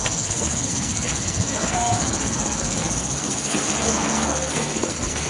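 Insects trilling: a steady, high-pitched buzz with a fast, even pulse that holds unbroken, over faint outdoor background.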